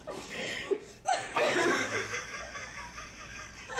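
Several people laughing, breathy and hard, with a louder burst of laughter just over a second in.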